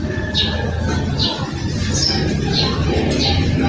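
A small bird chirping repeatedly, short falling chirps about one every two-thirds of a second, over a faint low steady hum.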